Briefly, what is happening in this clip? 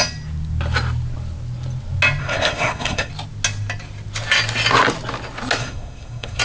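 Light metal clinks and scraping as a steel exhaust flange and its retaining clip are wiggled and pressed onto a Harley header pipe by hand.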